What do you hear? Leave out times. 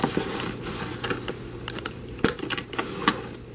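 Handling noise from a cardboard box and glass nail polish bottles.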